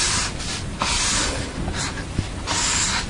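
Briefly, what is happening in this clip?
Felt-tip whiteboard marker drawing on a whiteboard: a faint scratchy hiss with each stroke, in a quick series of short up-and-down strokes.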